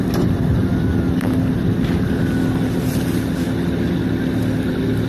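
An engine running steadily with a low, even hum, and one sharp click about one and a half seconds in.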